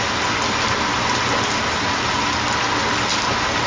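Battered chicken karaage deep-frying in a stainless commercial fryer: hot oil sizzling and bubbling steadily, sounding like rain.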